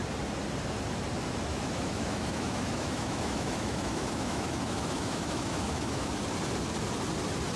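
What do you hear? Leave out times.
Rushing water of a creek tumbling over boulders in rapids: a steady hiss that grows slowly louder.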